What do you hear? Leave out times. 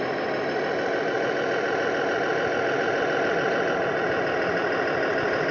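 Radio-controlled model bulldozer running, with a steady mechanical whine from its drive.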